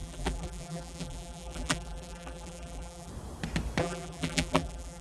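Great spotted woodpecker pecking peanuts through a wire-mesh feeder: sharp, irregular taps, a few widely spaced at first and a quick cluster of louder ones about four seconds in, over a low steady rumble.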